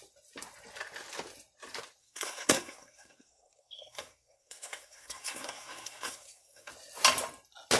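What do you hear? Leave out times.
Hard snow crab leg shells and kitchen tongs knocking and clattering against a speckled enamel stockpot as the legs are pushed down into the seafood boil. Irregular knocks.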